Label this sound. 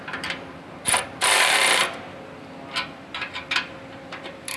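cordless ratchet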